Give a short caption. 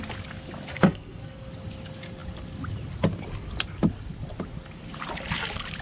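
Wind rumble on the microphone aboard a bass boat, with scattered sharp clicks and knocks from a rod and reel being handled on deck.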